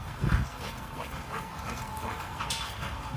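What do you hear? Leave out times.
Dogs playing on grass, heard as faint panting and movement.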